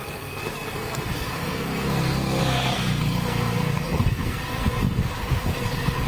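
Motorcycle engine running under steady wind noise on the microphone while riding. The engine sound swells about one and a half to three and a half seconds in.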